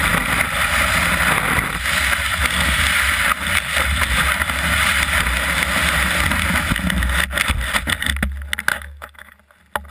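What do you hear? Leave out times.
Snowboard sliding and carving down a snowy slope, heard from the board itself: a loud, steady rushing scrape of the board on snow mixed with wind on the microphone.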